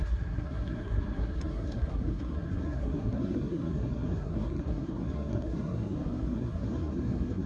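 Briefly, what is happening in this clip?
Steady engine and airflow rumble in the cabin of a jet airliner landing.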